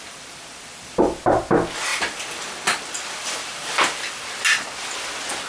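Three quick knocks on a door, followed by a few spaced footsteps.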